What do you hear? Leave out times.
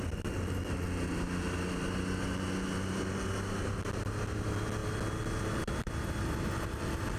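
Triumph Street Triple's three-cylinder engine running at road speed, its pitch rising and falling with the throttle through a series of bends, over a steady rush of wind on the bike-mounted microphone.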